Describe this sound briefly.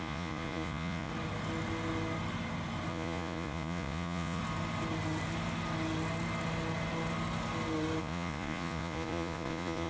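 Massey Ferguson 7720S tractor driving a JF FCT1050 trailed forage harvester as it chops and blows grass into a trailer, engine and machine running steadily together with a tractor and trailer alongside.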